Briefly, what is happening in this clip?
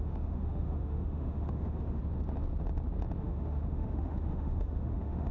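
Car driving at steady speed, heard from inside the cabin: a steady low rumble of engine and tyre noise.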